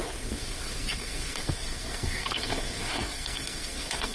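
Plastic number wheels on a toy time bomb being turned by hand to set the timer, giving faint, scattered clicks at uneven intervals.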